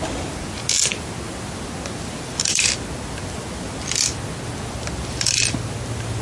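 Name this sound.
hand blender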